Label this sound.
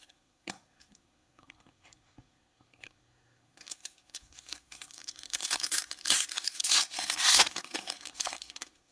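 card pack wrapper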